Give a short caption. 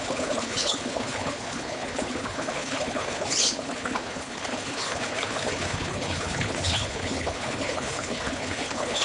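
Many farmed catfish thrashing at the surface of a crowded concrete pond as they feed: a steady churning and slapping of water.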